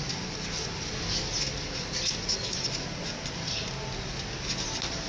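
Sheet of paper rustling and crinkling as it is pinched and folded by hand, with faint scattered crackles and two sharp clicks, about two seconds in and near the end, over a steady low hum.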